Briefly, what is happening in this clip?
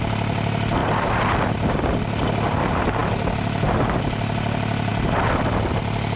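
Fishing boat's engine running steadily with a low hum.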